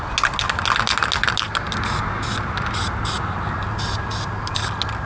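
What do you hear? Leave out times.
Aerosol spray-paint can.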